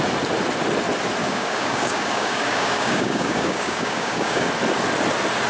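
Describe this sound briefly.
Wind buffeting the microphone and water rushing past a moving motorboat, a steady loud noise.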